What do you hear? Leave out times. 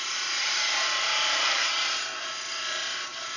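Skew chisel cutting a spinning wooden spindle on a lathe.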